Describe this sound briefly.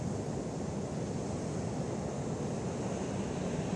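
Heavy storm surf breaking on rocks and washing up a sand beach: a dense, steady wash of waves with no let-up.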